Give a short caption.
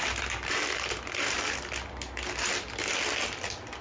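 Clear plastic bags packed with small LEGO bricks being handled and set down, the plastic crinkling and the bricks rattling and clicking inside, in irregular bursts with short pauses.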